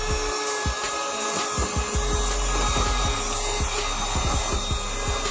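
Cordless mini handheld vacuum running steadily, its small motor giving a constant whine over a hiss as it sucks sand and grit off a tile floor, with scattered clicks as debris is drawn into the nozzle.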